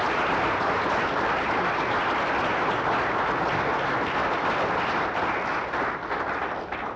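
Large audience applauding steadily, the clapping thinning to scattered separate claps near the end and dying away.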